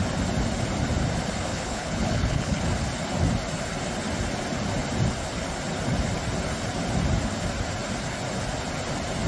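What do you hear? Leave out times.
Small, low waterfall pouring over rock ledges into a shallow stream: a steady rush and splash of falling water.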